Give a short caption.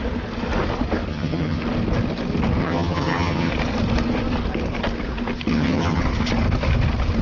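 Mountain bike ridden over a dirt and gravel forest trail: tyres rolling and crunching, with frequent knocks and rattles of the bike over bumps and roots, and wind rushing on the microphone.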